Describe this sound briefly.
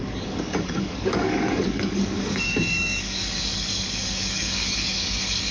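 Thread-sealing tape winding machine at work.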